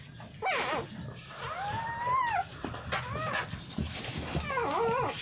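Newborn American Bully puppy crying: a string of high squeals and whimpers. The loudest is a sharp falling squeal about a second in, followed by a long cry that rises and falls, then several shorter ones.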